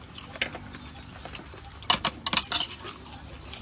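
Light clinks and clatter of dishes and utensils at a meal table, a cluster of sharp clicks about two seconds in, over a steady low hum.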